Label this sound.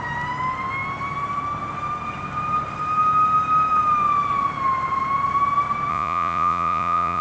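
siren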